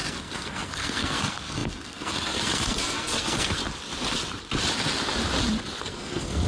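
Rummaging through a box of stored items: irregular rustling and crackling with small knocks as things are handled and moved.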